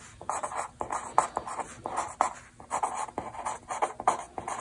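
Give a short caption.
Pen writing by hand on a paper worksheet: a run of short, faint scratching strokes with brief pauses between words.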